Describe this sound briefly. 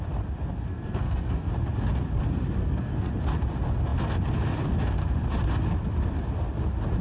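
Strong, gusty tropical-storm-force wind buffeting the microphone with a loud, deep rumble.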